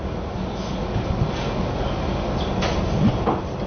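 Steady rumbling background noise of a small takeaway shop, with a few brief rustles and clicks.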